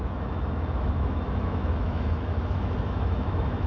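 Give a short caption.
Steady low drone of a vehicle travelling at speed, engine and tyre rumble on a wet road heard from inside the cabin.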